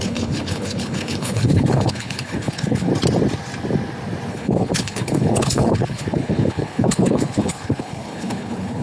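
Ratchet wrench clicking rapidly as a bolt is worked under the car, followed by irregular knocks and sharp metal clinks of tools against the exhaust fittings.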